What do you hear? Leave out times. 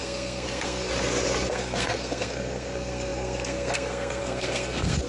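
Two-stroke chainsaw idling steadily, with scattered knocks and crackles of brush as it is carried through the undergrowth.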